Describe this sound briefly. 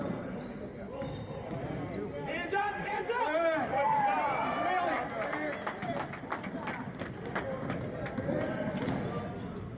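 Basketball bouncing on a hardwood gym floor.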